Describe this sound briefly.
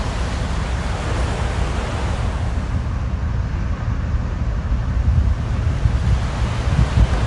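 Wind buffeting the microphone over a steady rush of water washing off a passing container ship's hull and bow wave.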